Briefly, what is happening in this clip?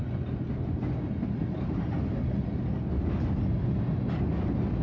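Freight cars of a manifest train rolling steadily past a grade crossing: a continuous rumble with the wheels clacking over the rail joints.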